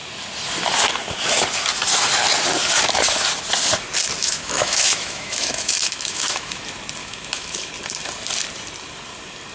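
A cardboard toy box being handled and turned in the hands: irregular rustling, crinkling and light scraping clicks that begin about half a second in and die away about a second before the end.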